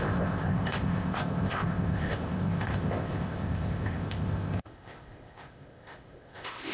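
A steady low hum with scattered sharp clicks. After an abrupt drop to quiet, a home inkjet printer's mechanism starts up with rising whirring and clattering near the end.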